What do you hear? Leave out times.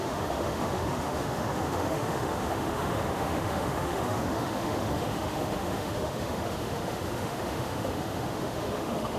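River rapids.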